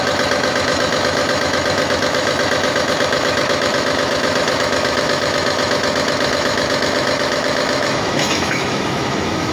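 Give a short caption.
Hydraulic breaker on a backhoe arm hammering its chisel into the road surface in a fast, even stream of blows, over the machine's diesel engine running.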